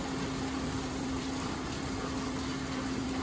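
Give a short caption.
Autec automatic car wash running: its spinning cloth side brushes scrub a car while water sprays, over a steady machine hum from the wash's motors and pumps.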